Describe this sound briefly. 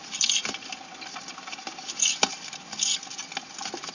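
Grouting work on ceramic subway wall tile: irregular short scrapes and rubs of a tool dragged over the tile surface.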